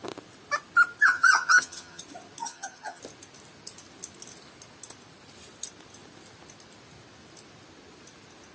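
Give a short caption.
Very young puppy whimpering in short high-pitched cries, in several bouts.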